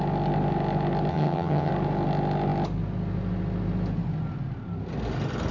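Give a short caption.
Engine of a 20 kVA generator set running steadily under load from a salt-water bucket load bank.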